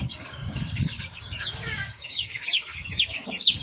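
Young chicks peeping: a scattered series of short, high chirps, each falling in pitch, several in the later half.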